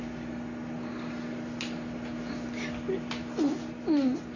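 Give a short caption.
Microwave oven running with a steady low hum while it heats popcorn.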